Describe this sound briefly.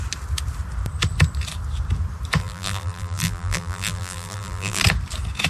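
Hand saw cutting a thin birch stick, in four long runs of quick back-and-forth strokes with short pauses between them.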